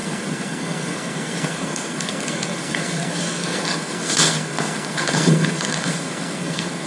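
Polyethylene plastic liner and adhesive tape being handled and pressed onto a styrofoam box rim: light crackling and rustling of plastic, with one sharp snap about four seconds in and a short run of crackles just after.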